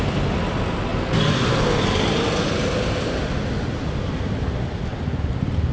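Road traffic noise heard from a moving bicycle: a steady rumble of passing motor vehicles, growing a little louder about a second in, with a faint engine note that rises and falls for a couple of seconds.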